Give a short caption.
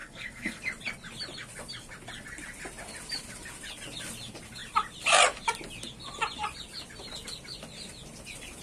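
A mixed flock of chickens and ducks calling while they feed, with repeated runs of rapid, high chirping calls.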